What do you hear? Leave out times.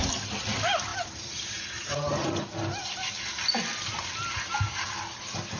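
Steady running water from a hand-held shower spray.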